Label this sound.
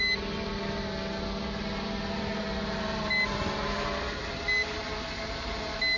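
drone transmitter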